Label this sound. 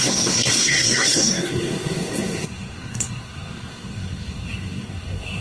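water tap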